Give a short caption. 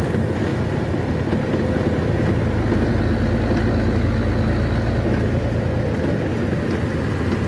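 Steady low drone of a truck's engine and tyres on the road, heard from inside the cab while cruising.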